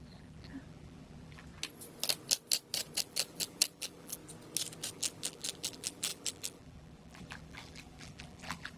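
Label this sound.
pepper grinder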